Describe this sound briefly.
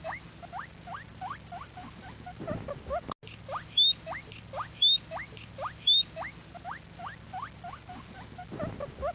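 Guinea pigs squeaking.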